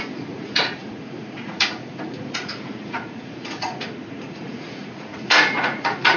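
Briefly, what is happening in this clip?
Metal parts of a four-post holder stand clinking and knocking as its metal top plate is fitted and pressed onto the upright posts: scattered light clicks.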